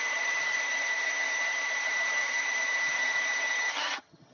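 Milwaukee cordless portable band saw running and cutting through a steel rebar on an angle, a steady high whine. The saw stops suddenly about four seconds in as the cut finishes.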